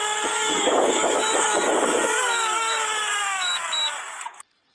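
DJI Mavic Mini's propellers whining as it hovers low to land, with a gusty rush of air a second or so in. The whine drops in pitch over the last second and a half, then cuts off suddenly: the drone has touched down and its motors have stopped.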